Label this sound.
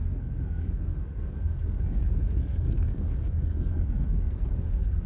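vehicle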